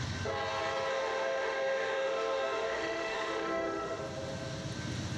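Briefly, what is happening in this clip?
Norfolk Southern GE freight locomotive sounding its multi-chime air horn in the long, long, short, long grade-crossing pattern as it approaches, with the diesel's low rumble between blasts.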